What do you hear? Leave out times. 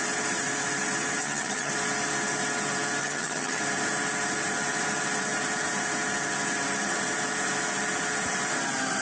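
Electric countertop blender running steadily at speed, beating eggs and sugar until the mixture turns pale and creamy.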